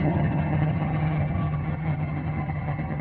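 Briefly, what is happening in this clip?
Car driving at city speed, heard from inside the cabin: steady road and engine noise.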